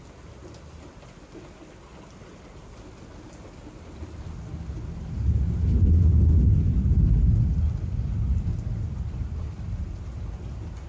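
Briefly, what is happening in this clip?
Steady heavy rain with thunder.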